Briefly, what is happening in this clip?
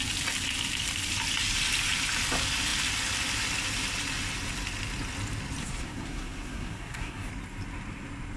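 Small whole fish and ginger slices frying in hot oil in a wok.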